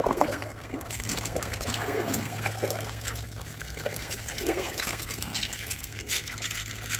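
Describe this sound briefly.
Dogs splashing as they wade through shallow creek water, a busy run of splashes and sloshes.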